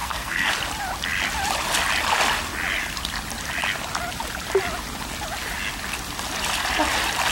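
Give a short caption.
Trumpeter swans feeding in open water, splashing and dabbling, with soft honking calls now and then.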